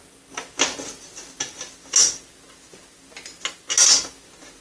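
Scattered light metal clicks and scrapes of a bolt being worked by hand into a threaded hole in a Snapper rear engine rider's frame, with two sharper clicks about two and four seconds in. The bolt is really hard to start.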